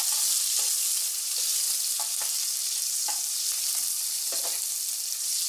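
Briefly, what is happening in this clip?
Sliced onions frying in hot mustard oil in a metal pot, sizzling steadily while a metal spoon stirs them, scraping and knocking against the pot now and then.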